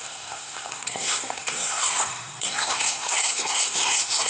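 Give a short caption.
Spiced masala paste frying in mustard oil in a metal kadai: it sizzles and spatters while a steel spatula stirs and scrapes it around the pan. The masala is being fried until the oil separates.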